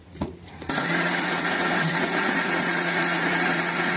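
A few knocks as the steel jar and its lid are fitted on the base, then about a second in an electric mixer grinder starts and runs at a steady pitch, grinding sautéed ivy gourd chutney ingredients into a paste.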